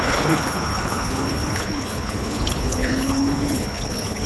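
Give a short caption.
A distant motor droning over a low steady rumble, its pitch slowly rising and falling, with a few faint clicks.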